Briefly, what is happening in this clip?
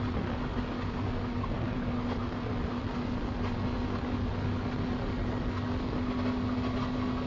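Triumph Tiger 1200 Explorer's three-cylinder engine running at a steady cruise under wind and road noise, its note creeping slowly higher as the bike gathers a little speed.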